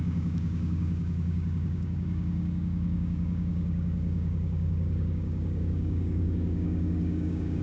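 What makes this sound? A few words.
truck engine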